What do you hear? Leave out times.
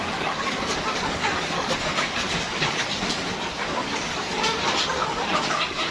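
A caged flock of Rainbow Rooster chickens clucking and calling all together in a steady, dense chorus. The birds are hungry and waiting to be fed.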